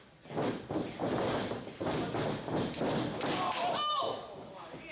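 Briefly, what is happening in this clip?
Wrestlers' bodies hitting a wrestling ring's mat, heard as repeated thuds and slams among shouting voices.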